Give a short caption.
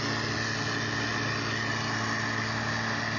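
John Deere 7400 self-propelled forage harvester chopping grass silage: its diesel engine runs steadily under load with a high whine above the drone, together with the tractor pulling the silage trailer alongside.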